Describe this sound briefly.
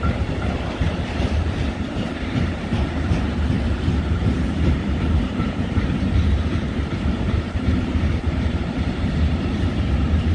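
Freight train rolling past at close range: a steady low rumble of wagon wheels on the rails.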